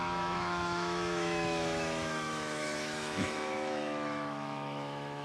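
Radio-controlled model airplane's engine and propeller running steadily in flight, with its pitch falling slightly in the second half as it passes. A brief sharp knock a little past halfway is the loudest moment.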